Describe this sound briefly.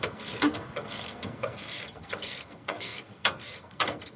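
Fine-toothed ratcheting box-end wrench (GearWrench 120XP) clicking as it is swung back and forth to tighten a bolt.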